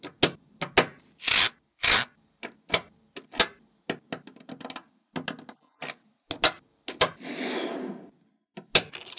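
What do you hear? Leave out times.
Small magnetic balls clicking and snapping together as rows of them are set down and joined into a block: many sharp, irregular clicks, with a few short stretches of rattling and rubbing as clusters slide against one another.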